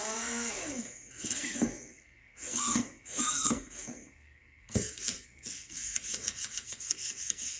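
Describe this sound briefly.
Electric RC car motor driven through a Plasti Dip–waterproofed ESC that is submerged in water and still working. The motor is revved in short throttle bursts, each a whine that rises and falls in pitch.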